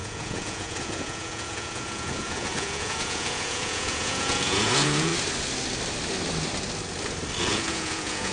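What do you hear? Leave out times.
Yamaha 433cc fan-cooled two-stroke snowmobile engine running, revved up and back down several times, its pitch rising and falling with each blip of the throttle.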